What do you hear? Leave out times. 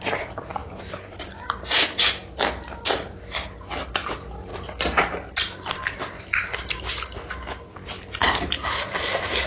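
Close-miked mouth sounds of people eating soft food by hand: chewing and wet lip smacks, heard as irregular sharp clicks.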